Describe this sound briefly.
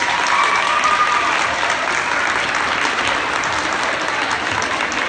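Audience applauding, with many hands clapping at once. It starts abruptly and goes on steadily.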